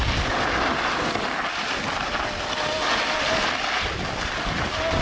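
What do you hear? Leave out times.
Wind rushing over the microphone of a skier moving downhill, mixed with the steady hiss and scrape of skis sliding on packed snow.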